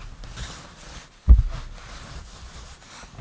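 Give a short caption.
Blankets and a sleeping bag being shuffled and spread out in a cramped vehicle interior: soft rustling broken by about six dull thumps of a body and hands bumping the bed platform.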